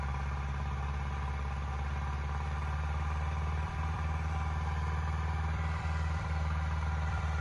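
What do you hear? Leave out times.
Belarus tractor's diesel engine working hard as it pulls through mud.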